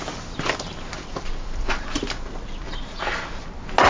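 Footsteps and light shuffling over a floor of wood chips, with a few faint knocks of wood, then a sharp chop as a hand splitting axe strikes a piece of firewood on the chopping block at the very end.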